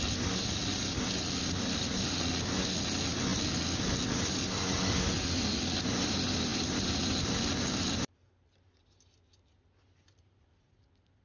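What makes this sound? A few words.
belt grinder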